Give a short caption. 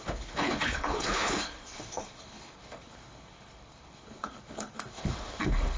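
Wooden parts rubbing and scraping on plywood while holes are being marked.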